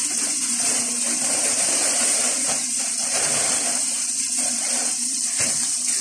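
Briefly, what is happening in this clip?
Kitchen faucet running steadily into the sink, with brief crinkles of a plastic bag being handled.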